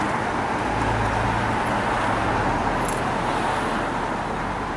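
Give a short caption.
Road traffic going by on a city street.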